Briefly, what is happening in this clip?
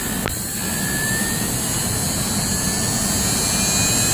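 Seagate Barracuda 7200.11 3.5-inch hard drive spinning up with a faint rising whine that settles into a steady hum.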